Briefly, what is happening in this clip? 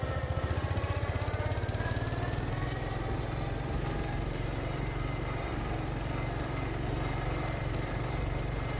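1971 John Deere 140 H3 garden tractor's engine running steadily under load as it pulls a single-bottom sleeve-hitch plow through sod.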